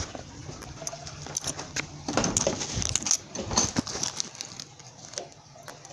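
Handling noise from a phone being carried about: scattered rustling and clicks, with a few dull knocks in the middle, growing fainter toward the end.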